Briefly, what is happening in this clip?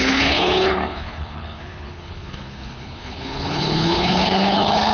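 A car accelerating hard as it drives past, its engine rising in pitch in two long pulls with a gear change between them.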